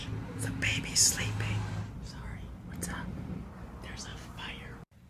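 A man whispering close to the microphone: breathy words that grow fainter, then cut off abruptly about four and a half seconds in.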